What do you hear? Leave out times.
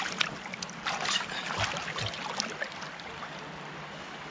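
Hands splashing and swishing in shallow river water as a caught chub is released, in irregular bursts over the steady rush of the river.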